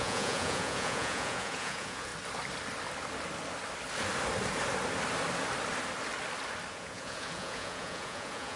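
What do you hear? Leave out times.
Small ocean waves breaking and washing in over black volcanic rocks and sand.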